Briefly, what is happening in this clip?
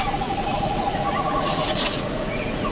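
Forest ambience from a film soundtrack: birds calling in repeated warbling trills over a steady background hiss.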